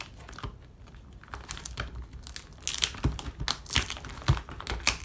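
Clear plastic wrapping on a CD album crinkling as it is handled and pulled off by hand. Irregular crackles start about one and a half seconds in and grow louder and denser.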